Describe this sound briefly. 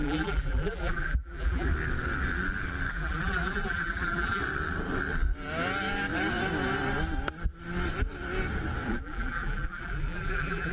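2008 Yamaha YZ125's 125 cc single-cylinder two-stroke engine racing, its pitch rising and falling again and again as the throttle opens and closes. The sound drops out briefly several times.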